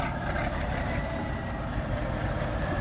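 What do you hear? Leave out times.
Diesel semi tractor running at low speed as it moves a loaded lowboy equipment trailer.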